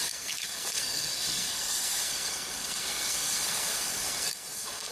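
Quincy Railroad No. 2 steam tank locomotive rolling slowly with a steady hiss of escaping steam and a few light knocks in the first second. The hiss drops away sharply about four and a half seconds in.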